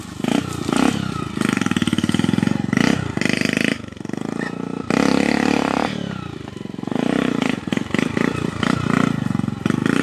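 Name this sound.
motorcycle engine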